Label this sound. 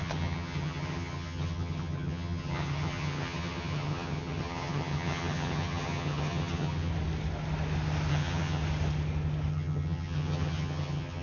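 boat engine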